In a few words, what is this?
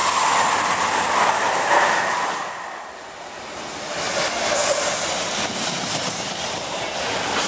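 freight train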